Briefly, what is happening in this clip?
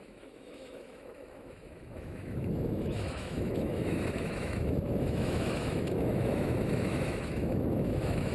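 Wind rushing over the microphone of a skier's camera during a downhill run on skis.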